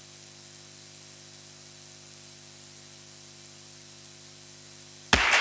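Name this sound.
mains hum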